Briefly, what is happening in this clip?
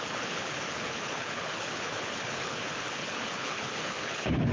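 Heavy rain falling steadily.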